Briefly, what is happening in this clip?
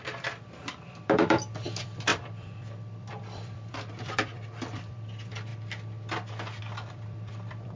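Scattered light clicks and taps of plastic model-airplane parts being handled on a workbench.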